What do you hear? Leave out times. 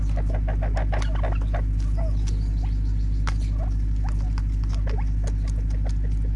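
Spurfowl beaks pecking at seed in a plastic tub, a scatter of quick sharp taps and clicks that come in bunches, over a steady low hum.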